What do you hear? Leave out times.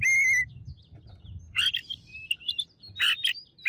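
Oriental magpie-robin (kacer) singing loudly in a cage. It gives a varied run of short phrases with brief pauses between them: rising and falling whistled notes mixed with fast clicking, rattling trills.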